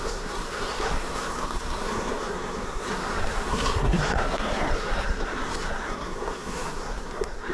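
Flying insects buzzing in a steady, wavering hum, with one low thump about three and a half seconds in.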